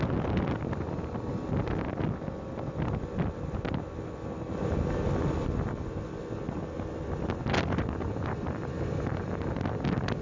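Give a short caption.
Hired quad bike's engine running steadily while riding along a road, with heavy wind buffeting on the microphone.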